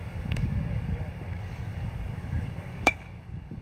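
A single sharp crack with a short metallic ring about three seconds in, over a steady low outdoor rumble of wind.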